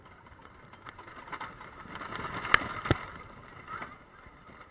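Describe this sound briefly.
A wooden roller coaster train climbing its chain lift, heard from the back car: an irregular clattering rattle.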